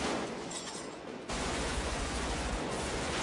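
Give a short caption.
Automatic rifle fire in a street gunfight.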